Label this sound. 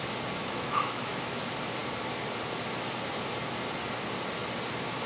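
room tone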